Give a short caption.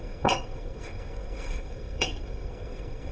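A pastry brush clinking against a small ceramic bowl of melted butter as it is dipped: six light clinks spread out, several with a brief ring, over a faint steady hum.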